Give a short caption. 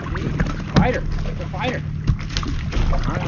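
Water lapping and sloshing against the hull of a fibreglass bass boat under a steady low hum.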